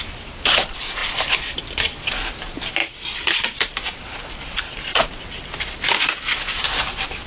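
Cardboard palette box and paper packaging being handled: a string of short rustles and light taps, spaced irregularly.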